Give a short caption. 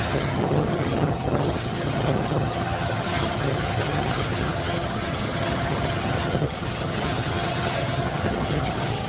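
Large tracked drilling rig running: a steady diesel engine hum with a wavering hydraulic whine as its rotary drive turns a steel casing into the ground.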